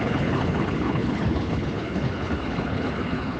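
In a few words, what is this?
train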